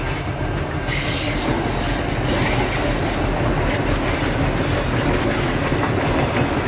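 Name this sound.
freight train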